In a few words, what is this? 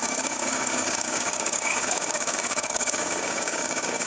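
cotton candy machine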